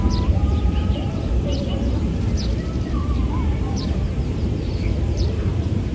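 Wind buffeting the microphone with a steady low rumble, while a bird repeats a short, high, falling chirp about once every second or so.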